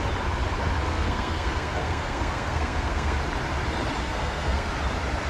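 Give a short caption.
Steady rush of flowing stream water, with a low rumble underneath and no distinct events.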